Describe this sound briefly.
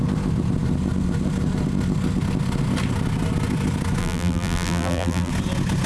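Engine running loudly up close.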